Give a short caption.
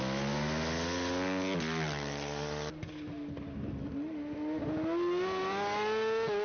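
Racing engines at full throttle, pitch rising and falling through gearshifts as the machines pass. First a Ducati superbike.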